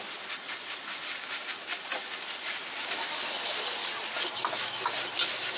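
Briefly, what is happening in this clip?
Egg fried rice stir-frying in a wok: a steady sizzling hiss, with frequent scrapes and clinks of a metal ladle and spatula against the wok as the rice is tossed.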